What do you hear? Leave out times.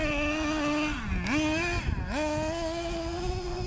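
Small two-stroke nitro engine of a Traxxas radio-controlled monster truck running with a buzzing whine.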